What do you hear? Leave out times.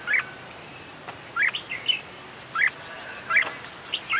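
Red-whiskered bulbuls calling.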